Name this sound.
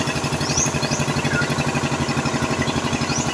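boat engine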